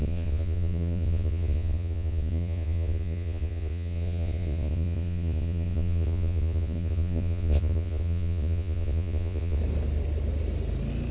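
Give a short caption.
2011 Polaris Sportsman 850 Touring ATV's engine running at low revs on a downhill gravel track, its note stepping up and down with the throttle, with tyres crunching over gravel beneath it.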